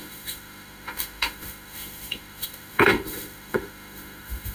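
Light clicks and taps of a small plastic ink pad being handled and set down on a desk, with one sharper click about three seconds in.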